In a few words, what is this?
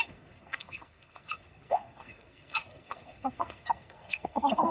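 cat and chickens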